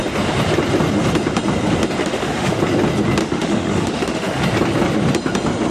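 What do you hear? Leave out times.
Passenger train coaches rolling past close by, steel wheels running loudly on the rails.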